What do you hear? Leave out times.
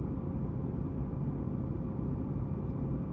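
Steady engine and airflow noise inside the cabin of a Boeing 737-9 MAX climbing after takeoff, its CFM LEAP-1B turbofans under power: a low, even rumble with a steady hum tone riding above it.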